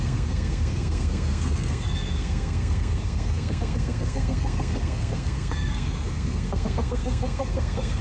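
Chickens clucking softly, with a run of quick low clucks about three and a half seconds in and another about six and a half seconds in, over a steady low rumble.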